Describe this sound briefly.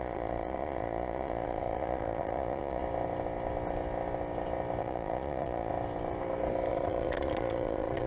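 2015 Ducane 2.5-ton heat pump outdoor unit running in heat mode with a steady mechanical hum of several even tones. The owner suspects the iced-up unit is in a defrost cycle but can't tell.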